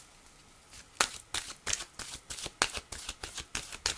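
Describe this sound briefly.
Deck of oracle cards being shuffled by hand: a quiet start.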